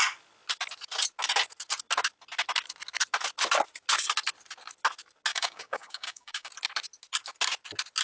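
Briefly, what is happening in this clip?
Rapid small clicks and ticks of screws being undone on the plastic underside of a Lenovo G570 laptop.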